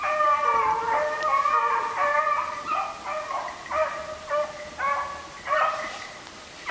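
Pack of rabbit-hunting hounds baying in long, drawn-out bawls, voices overlapping and barely pausing: the dogs are giving tongue while running a rabbit's scent trail.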